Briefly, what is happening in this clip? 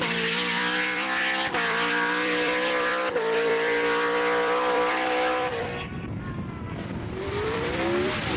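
Lotus LT5 5.7-litre 32-valve V8 of an Opel Kadett C hillclimb racer at full throttle, loud. Its note repeatedly rises through the revs and drops at each gear change, over several separate passes.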